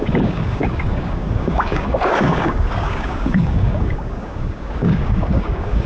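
Wind rushing over the microphone above choppy water, with small waves lapping and slapping against the fishing kayak's hull at irregular moments; one louder splash comes about two seconds in.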